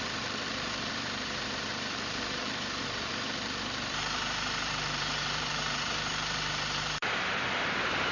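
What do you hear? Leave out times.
Engine of an open-topped military utility vehicle running steadily with road and wind noise, heard from on board.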